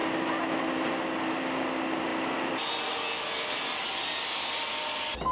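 Stand-on leaf blower running, a steady rush of air over a low engine hum. About three seconds in, the sound switches to a brighter, harsher hiss. Near the end a pitched, wavering sound comes in over it.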